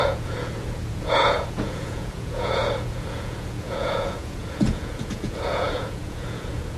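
A man breathing heavily: five deep, gasping breaths, about one every second and a half, with a sharp click about four and a half seconds in.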